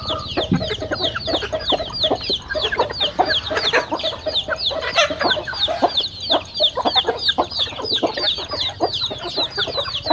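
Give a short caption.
Chickens calling over one another: a dense, continuous stream of rapid high peeps, with lower clucking underneath.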